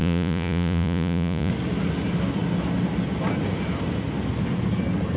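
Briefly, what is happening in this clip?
Engines of a police motorcade passing close by, motorcycles and SUVs running steadily as they roll past.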